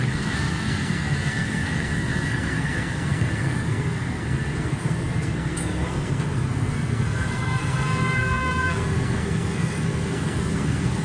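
Steady low rumble of motor vehicle traffic. About seven and a half seconds in, a higher tone sounds for roughly a second and a half.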